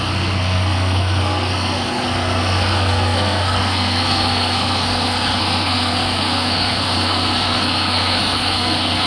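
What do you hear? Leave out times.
Under-floor diesel generator of a 14-series SuHaFu 14 passenger coach running steadily with a low hum.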